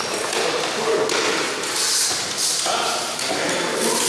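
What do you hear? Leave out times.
Indistinct voices talking in a reverberant, hard-walled room, with a few sharp knocks.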